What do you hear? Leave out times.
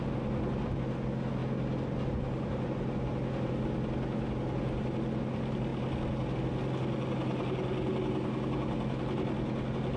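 Atlas metal lathe running with a copper hammer head spinning in its chuck as it is turned, a steady mechanical hum.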